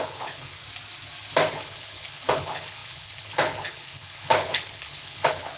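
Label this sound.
frying food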